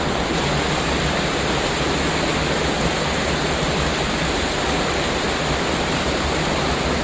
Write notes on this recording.
Stream sound, House in the mountains, Sonu PCM D100 XY